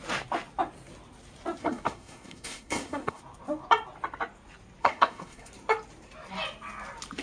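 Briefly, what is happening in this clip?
A small flock of chickens clucking: many short calls from several birds, coming at an irregular pace.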